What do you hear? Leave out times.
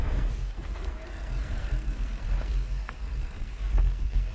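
Mountain bike riding on a dirt singletrack: a steady low wind rumble on the microphone over the rolling tyre noise, with scattered short knocks and rattles from the bike going over bumps, and grass brushing past.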